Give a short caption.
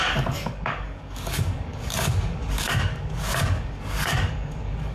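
Kitchen knife chopping food on a cutting board: a few scattered cuts.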